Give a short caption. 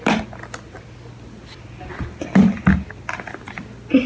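Handling sounds of a plastic baby doll being dried with a cloth: a run of light clicks, taps and rustles.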